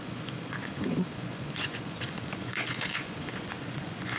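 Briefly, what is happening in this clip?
Flaky puff-pastry crust of a baked chicken pie crackling and crunching as a knife cuts through it and a fork breaks off a piece, in irregular sharp crackles over a faint steady hum.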